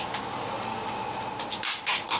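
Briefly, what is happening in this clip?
Gloved hands slapping and pressing minced mutton flat on a plastic cutting board.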